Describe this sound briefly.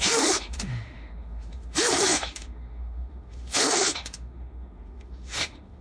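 Shiba Inu dog sneezing in a series.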